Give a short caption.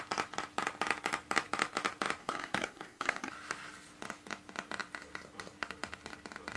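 Fingernails scratching over a plastic paddle hairbrush, across its back and its bristles, in long runs of rapid small clicks.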